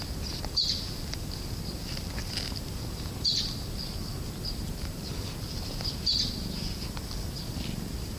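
A steady, high-pitched chorus of insects, with three louder, short chirps at the same pitch, each roughly two and a half to three seconds apart.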